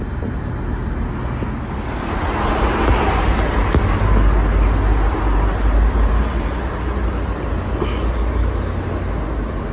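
Ceiling fan running on high speed: a steady rush of air with a low rumble, growing louder about one and a half seconds in. There is one sharp click about three and a half seconds in.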